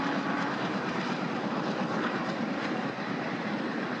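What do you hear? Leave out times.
A pair of ALCo diesel locomotives working under power, their engines giving a loud, steady drone throughout. Several short bursts of steady high tones sound over it.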